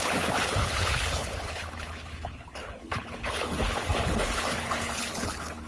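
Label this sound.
swimmer splashing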